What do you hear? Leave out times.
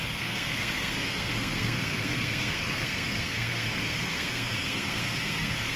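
Steady industrial rushing noise inside a cement plant's clinker grate cooler, with the rotary kiln firing beyond: a constant hiss over a low hum, with no breaks or impacts.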